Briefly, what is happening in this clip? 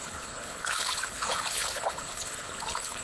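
Hands splashing and sloshing in shallow muddy water, in short scattered bursts separated by quiet stretches, over a faint hiss with a steady high-pitched tone.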